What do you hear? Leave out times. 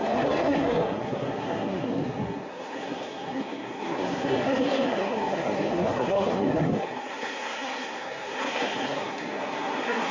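Freightliner Class 66 diesel locomotive hauling a Network Rail engineering train of track machines past at close range.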